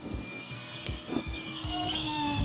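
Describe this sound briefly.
Electric ducted-fan model jet flying past.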